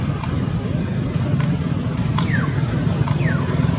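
A steady low hum, like a distant engine running, with a few short, high, sharp calls; two of them, around the middle and after about three seconds, slide downward in pitch.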